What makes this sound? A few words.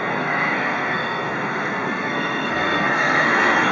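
jet engine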